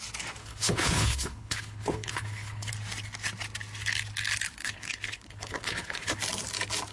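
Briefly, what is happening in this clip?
Sandpaper rubbed by hand around the edge of a freshly drilled hole in a plastic barrel, in runs of quick scratchy strokes, smoothing it so the tap's washer will seal watertight.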